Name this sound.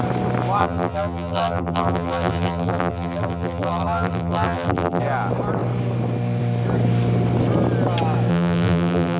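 boat engine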